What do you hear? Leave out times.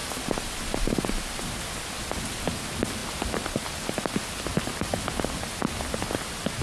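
Steady rain hissing.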